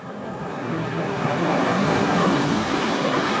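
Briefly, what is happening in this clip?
Freight train passing at speed.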